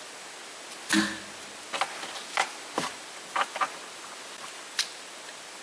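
A series of short, sharp clicks and small taps from hands and a wire stripper working on a car's dashboard wiring harness. The loudest click comes about a second in, and smaller ones follow at irregular intervals of about half a second to a second.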